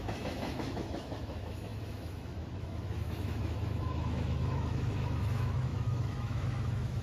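BNSF double-stack container freight train rolling past, its well cars giving a steady low rumble on the rails. The deep drone of a diesel locomotive engine grows louder from about halfway through as the locomotive draws near.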